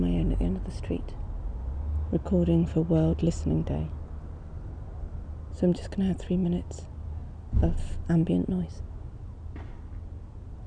Bristol, City of Bristol, UK - Chandos Road
Standing on the corner of the street. Cars, bike, van, pedestrians. Recorded on Marantz 660 and 2 condenser mics.
21 July 2014, ~23:00